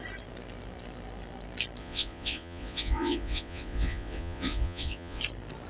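Wooden chopsticks stirring and tossing sauce-coated noodles on a plate, making quick wet, sticky clicks and squelches that grow busier from about one and a half seconds in.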